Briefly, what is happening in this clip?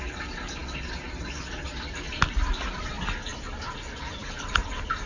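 A steady trickle of liquid into toilet-bowl water: a cat urinating while crouched on the toilet seat.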